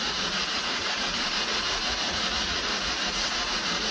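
Steady hiss of radio static from a spirit-box style device scanning radio frequencies.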